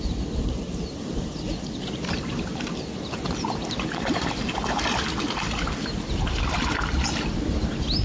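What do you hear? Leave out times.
A small hooked fish splashing and flicking at the water's surface as it is pulled in on a light fishing rod.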